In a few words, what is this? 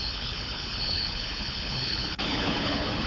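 insects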